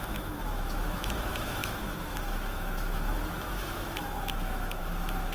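Irisbus Citelis 18 articulated city bus's engine idling with a steady low rumble. Scattered light clicks sound throughout, and a faint whining tone glides in the second half.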